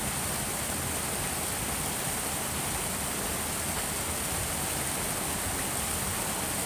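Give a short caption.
Stream water rushing steadily over a small rocky cascade: a constant, even hiss of falling water.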